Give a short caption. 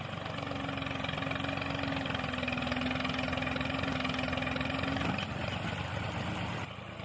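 Tractor engine running steadily while birds chirp.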